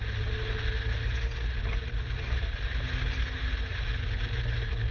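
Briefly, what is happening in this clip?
Exocet's turbocharged Mazda MX-5 BP 1.8-litre four-cylinder engine running on the move at fairly even revs, with only small rises and falls in pitch. A heavy low rumble sits underneath it.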